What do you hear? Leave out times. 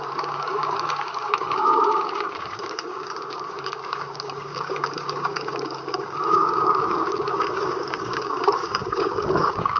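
Muffled underwater water noise around a submerged camera: a steady gurgling wash.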